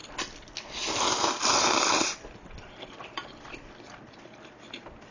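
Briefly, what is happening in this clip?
Close-up mukbang eating sounds.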